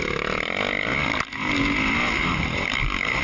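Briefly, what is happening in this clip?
Dirt bike engine revving up and down as it is ridden around a motocross track, heard close up from a camera on the handlebars.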